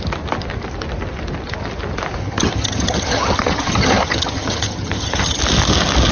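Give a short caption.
Wood shavings and dry tinder catching fire in a stainless steel kindling stove.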